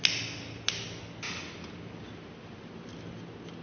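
Small precision screwdriver clicking and scraping against the plastic camera housing of an E88 toy drone: a sharp click about a quarter second in, another about a second in, and a softer scrape soon after, then quiet handling.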